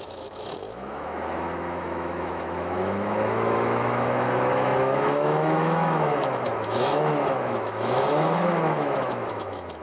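VW Golf Mk2's 1.3-litre four-cylinder engine revved through its exhaust: the pitch climbs slowly from idle and is held for a moment. It then drops and is blipped three more times, falling back toward idle between blips.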